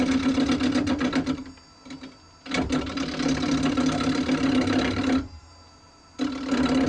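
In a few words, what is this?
wood lathe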